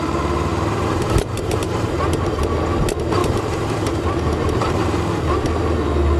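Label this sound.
motorcycle engine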